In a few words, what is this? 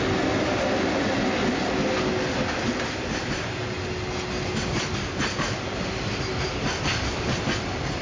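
freight train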